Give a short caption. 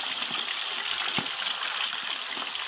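Fish (tulingan) deep-frying in hot oil in a wok: a loud, steady sizzle with many small crackling pops, setting in as the fish goes into the oil.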